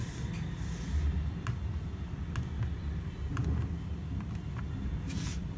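Soft clicks of a small infrared remote control's rubber buttons being pressed, four in a few seconds, over a low steady rumble, with two short bursts of hiss near the start and near the end.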